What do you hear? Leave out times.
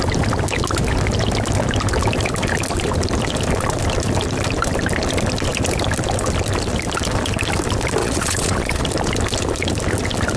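Liquid bubbling steadily in a cauldron, with many small pops and crackles scattered through it.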